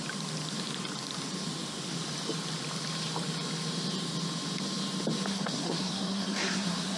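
Handling sounds of fishing tackle in a kayak over a steady low hum: a sharp knock about five seconds in, the loudest sound, followed by a few light clicks and a brief hiss as the rod is raised.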